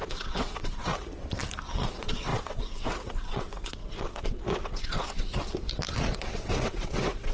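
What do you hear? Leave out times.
Shaved ice crunching as a person bites off chunks and chews them: a rapid, unbroken run of crisp, loud crunches.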